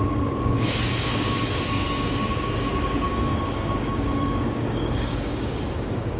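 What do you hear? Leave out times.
Rome Metro train pulling into the station and braking to a stop, its rumble growing louder as it arrives. Bursts of hissing come and go throughout.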